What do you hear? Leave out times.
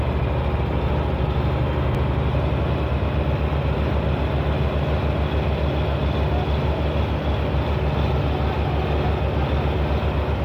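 Belarus 510 tractor's diesel engine running hard under heavy load as it pulls a loaded sugarcane trolley, a loud, steady, rapid low chug with no let-up.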